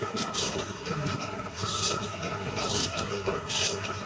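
Fabric scissors cutting through cloth in a run of short, irregular snipping strokes.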